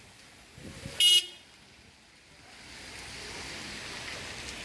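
A car horn gives one short toot about a second in, over a steady hiss of rain and traffic.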